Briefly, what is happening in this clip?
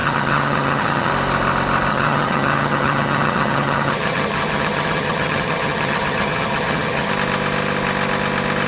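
John Deere 300B loader backhoe engine running and driving its freshly adjusted radial hydraulic pump while pump pressure is tested near 2,000 psi.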